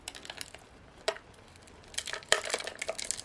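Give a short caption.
Loose soil being pressed by hand into a thin clear plastic cup.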